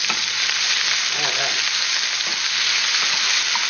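Bell pepper strips and capers sizzling steadily in hot oil in a frying pan while a wooden spoon stirs them, with a couple of light knocks of the spoon against the pan.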